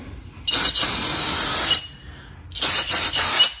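Aerosol brake cleaner sprayed in two hissing bursts, the first about a second long and the second shorter, about three seconds in, to clean leaked transmission fluid off the front hub and brake rotor.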